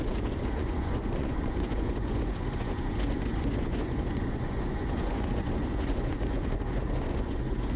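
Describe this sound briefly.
Steady rush of wind and road noise on a moving microphone, heaviest in the low rumble and unbroken throughout.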